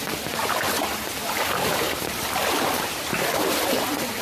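Floodwater sloshing and splashing as a person wades through it, swelling twice, with small drops and splashes ticking over the steady hiss of rain on the water.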